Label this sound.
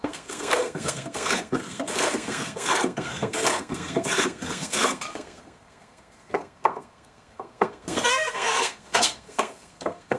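hatchet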